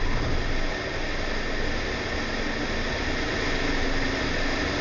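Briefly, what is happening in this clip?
Honda Civic's B18C4 1.8 VTi four-cylinder engine pulling hard at speed down a straight, under heavy wind and road noise from a camera mounted outside on the car's body.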